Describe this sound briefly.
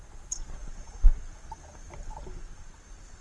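Muffled underwater sound through a submerged camera in murky river water.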